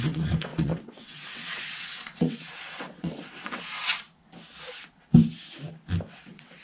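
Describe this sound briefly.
Hands rubbing a wall sticker flat against the wall and handling its paper backing sheet as it is peeled away: repeated rubbing and rustling strokes with a few light knocks.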